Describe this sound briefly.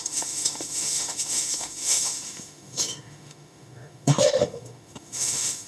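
Short straw hand broom sweeping bare dirt ground, a run of brisk swishes.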